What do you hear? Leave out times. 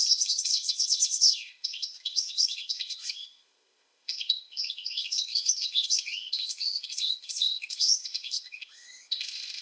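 European goldfinch singing in a cage.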